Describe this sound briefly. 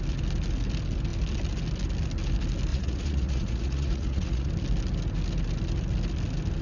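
Steady road noise of a car driving on a wet road, heard from inside the cabin: a continuous low rumble with tyre hiss.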